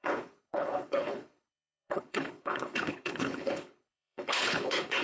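Plastic action figure being handled and knocked against a wooden tabletop: a run of short, uneven thunks and clicks, the loudest cluster near the end.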